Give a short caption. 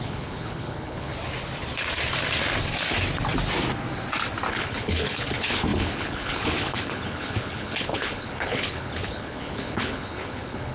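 Steady high-pitched insect chorus, crickets or similar, with irregular clicks, knocks and rustles of hands handling things close by.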